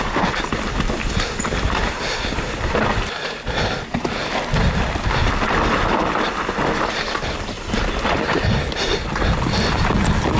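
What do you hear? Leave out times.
Mountain bike ridden down a rough dirt forest trail: a dense, irregular rattle and clatter of tyres, chain and frame over roots and stones, with wind rumble on the microphone.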